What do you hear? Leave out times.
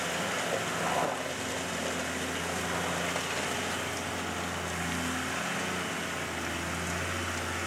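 Toyota LandCruiser 80 Series four-wheel drive's engine running steadily at low speed as it crawls through a creek and over rocks.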